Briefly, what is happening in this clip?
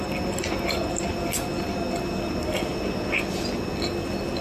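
A person chewing mouthfuls of boiled corn kernels.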